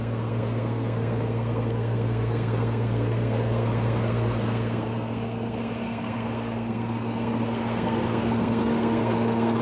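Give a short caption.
A sawmill machine with a circular saw blade and spiked feed rollers running with a steady hum.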